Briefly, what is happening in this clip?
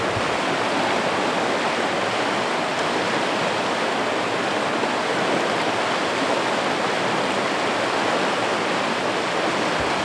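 Floodwater flowing fast, a steady rushing of water.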